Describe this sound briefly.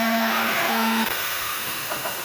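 Handheld electric router starting after a few clicks and running steadily as it cuts along the edge of a wooden rail.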